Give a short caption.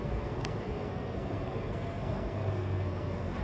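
Inside a New Flyer Xcelsior XD60 articulated diesel bus on the move.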